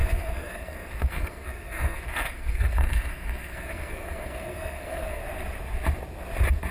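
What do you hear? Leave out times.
Mountain bike running down a dry dirt singletrack: wind rushing over the bike-mounted camera's microphone and tyres rolling over dirt, broken by sharp knocks and rattles from the bike hitting bumps.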